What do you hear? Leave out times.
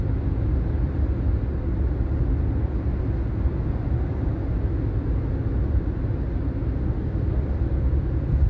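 Steady low road and engine rumble inside a moving car.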